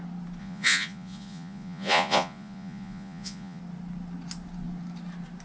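Side cutters snip sharply once at a coaxial cable plug, then give two quick clacks as they are set down on the wooden table, with a few faint ticks of metal parts being handled afterwards. A steady low hum runs underneath.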